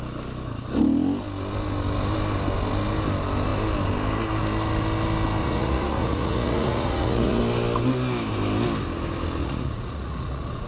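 Supermoto dirt bike engine revving up sharply about a second in and held at high revs, wavering with the throttle, through a wheelie. It eases back to a lower, steady pitch near the end.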